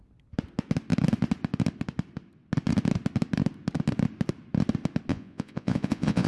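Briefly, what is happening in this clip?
Daytime aerial fireworks bursting overhead. After a short lull, a dense barrage of rapid bangs and crackling reports runs almost without pause, broken only by a few brief gaps.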